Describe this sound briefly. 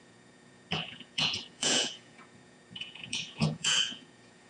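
RJ45 plugs on Cat5e patch cables snapping into the relay modules' jacks.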